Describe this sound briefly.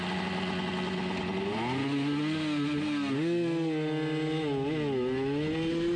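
Motorcycle engine accelerating hard through the gears, its pitch climbing and dropping back at each shift, with wind rumble on the microphone.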